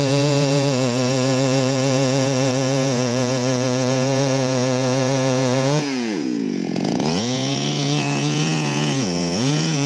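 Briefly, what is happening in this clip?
Two-stroke chainsaw revved in repeated quick blips of the throttle.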